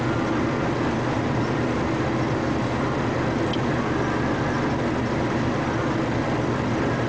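Steady low mechanical drone at an asphalt plant's truck loading bay: a heavy diesel dump truck idling under the loading silo, mixed with the plant machinery's running noise.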